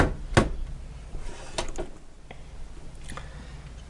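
Two quick knocks, then rumbling handling noise and a few faint taps as the plastic charger and the camera are moved about on a cardboard box.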